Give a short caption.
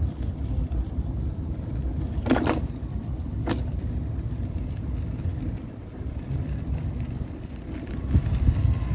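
Outdoor city street ambience.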